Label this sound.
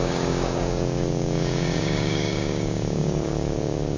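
music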